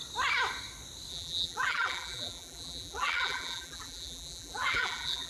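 A parrot giving a harsh squawk four times, about once every one and a half seconds, over a steady high buzz of insects.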